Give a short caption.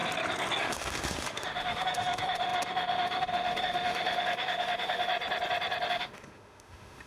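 O gauge model train running on curved track, with a long, steady, high whistling tone.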